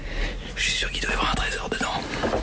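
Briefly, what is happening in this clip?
A man whispering in short bursts with pauses; the words are not made out.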